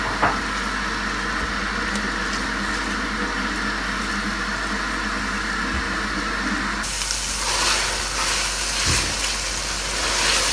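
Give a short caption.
Lamb pieces sizzling in oil in a stainless steel karahi pan as freshly added yogurt is stirred in with a silicone spatula, the bhuna stage of the karahi.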